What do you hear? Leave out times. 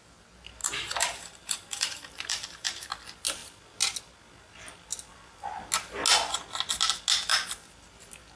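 Sharp clicks and light metal taps from a 2.5-inch PNY SSD being fitted into a laptop's metal drive caddy, handled with a screwdriver.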